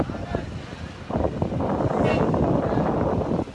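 Wind buffeting the phone's microphone: a rough rushing rumble that swells about one and a half seconds in and drops away shortly before the end.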